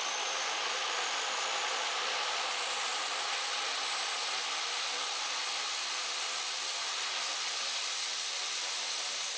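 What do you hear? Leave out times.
Turboprop engine of a Cessna 195 spooling up during start.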